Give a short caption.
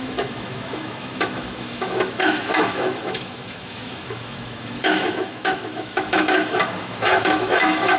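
Irregular clicks, taps and metallic knocks of hands fitting and handling parts inside a dermabrasion suction machine's sheet-metal cabinet.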